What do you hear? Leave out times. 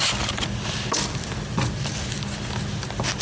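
Colouring on paper: a few separate scratches.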